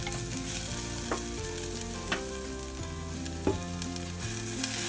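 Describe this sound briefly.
Aromatics and chopped tomato sizzling in hot oil in an earthenware clay pot, stirred with a wooden spatula that knocks against the pot a few times.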